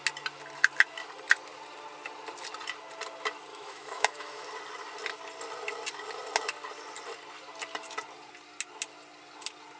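Kitchen knife peeling root vegetables over a stainless-steel sink, with sharp irregular clicks of the blade. Tap water runs for a few seconds around the middle. Near the end the knife cuts a peeled root into pieces on a plastic cutting board, with a few separate knocks.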